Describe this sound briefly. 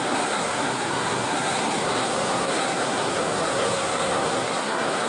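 Ocean surf breaking steadily, a continuous wash of waves.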